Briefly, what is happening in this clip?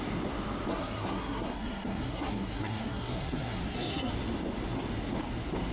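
East Coast HST's Mark 3 coaches rolling past slowly as the train departs: steady low rumble with wheels clicking and knocking over rail joints, and a few brief high squeaks.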